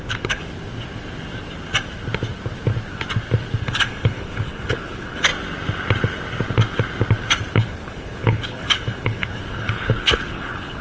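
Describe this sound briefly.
Handling noise from a handheld camera being carried while walking.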